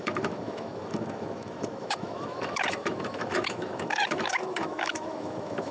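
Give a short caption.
Clicks and knocks of a new headlight unit being handled and fitted into its chrome surround and mounting bowl.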